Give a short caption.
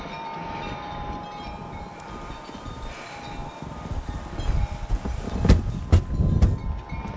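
Footsteps crunching through snow under wind buffeting the microphone.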